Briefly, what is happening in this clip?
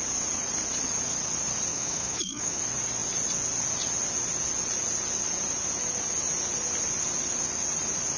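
Steady high-pitched insect drone that does not vary.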